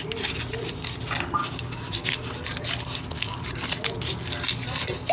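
Foil wrapper of a beef bouillon cube crinkling and tearing as it is unwrapped by hand, in quick irregular crackles.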